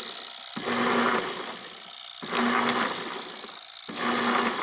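Top-loading washing machine's motor driving the agitator back and forth through the belt and gearbox, with a rattling hum: it runs for about a second and a half, cuts out briefly, and starts again, about three times. It is running on a used test control board, which agitates both ways only briefly before driving to one side only.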